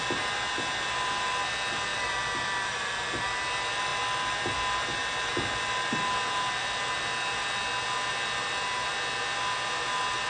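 Electric heat gun's fan motor running with a steady multi-tone whine. A few faint soft knocks come in the first half, and there is one sharp click near the end.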